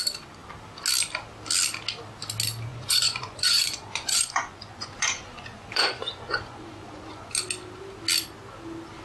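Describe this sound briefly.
Hand socket ratchet clicking in short, irregular runs as a 10 mm bolt on a motorcycle cylinder head is worked loose.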